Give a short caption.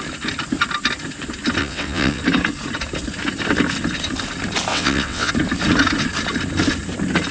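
A vehicle travelling over a rough dirt track: a continuous uneven low rumble with many small rattles and knocks from the bumps.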